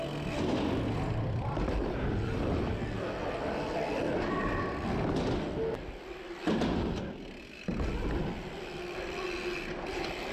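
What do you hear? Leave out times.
Commencal Absolut dirt-jump bike rolling over wooden skatepark ramps and concrete, its tyres making a steady rumble, broken by several loud thuds as it hits transitions and lands.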